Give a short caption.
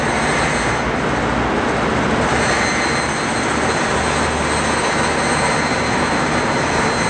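Forrest Model 236 vertical-blade, traveling-table bandsaw running, its half-inch, 3-teeth-per-inch blade cutting through a plywood cylindrical shell. The noise is loud and steady, with a few faint high tones held over it.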